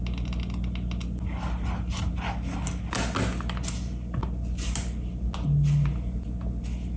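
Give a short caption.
Hands at work over a stone-coated frying pan: scattered clinks and taps of utensils against the pan.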